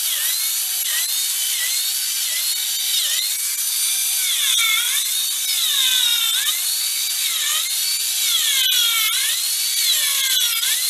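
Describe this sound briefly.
Electric biscuit (plate) joiner running continuously while cutting slots for #20 biscuits in the edge of ash boards.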